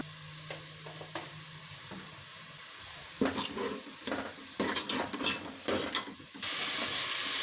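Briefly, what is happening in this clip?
Onion, tomato, green chilli and ginger-garlic paste sizzling as they fry in oil in a metal pot: the masala base for a daal tadka.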